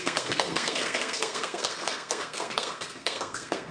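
Small audience applauding: many quick, overlapping claps that thin out toward the end.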